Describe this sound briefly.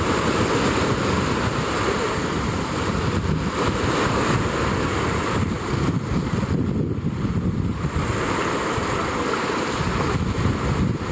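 Steady wind noise on the microphone over sea waves washing against rocks.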